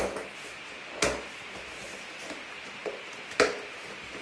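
Cardboard mailer box being handled and opened: three sharp knocks, one at the start, one about a second in and one near the end, with a fainter tap just before the last.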